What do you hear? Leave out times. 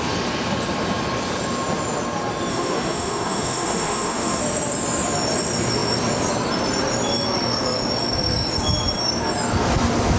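N700 series Shinkansen trainset running slowly into a station platform, with a steady rumble of wheels on rail.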